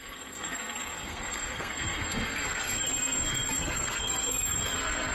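Mountain bike riding a dirt trail and picking up speed: wind and tyre noise building steadily louder, with rapid ticking from the rear hub as it coasts.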